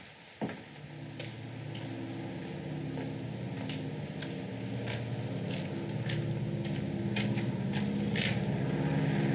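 Footsteps on a cobbled street, a step every half second or so, over a low sustained orchestral underscore that swells slowly.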